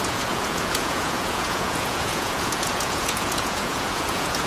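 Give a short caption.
Steady rain: an even patter with scattered sharp drop ticks.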